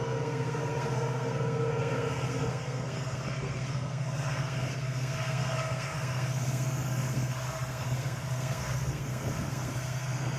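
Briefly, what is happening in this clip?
Passenger train coach running at speed, heard from the open doorway: a steady low rumble of wheels on rails.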